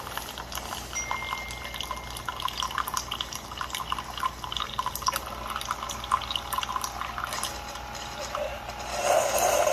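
Keurig single-serve brewer dispensing coffee from a pod into a ceramic mug: a thin stream pouring and dripping over a steady low hum, near the end of the brew cycle. The sound grows louder about nine seconds in.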